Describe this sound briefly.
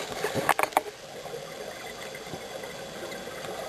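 Scuba breathing heard underwater: a steady rush of regulator exhaust bubbles.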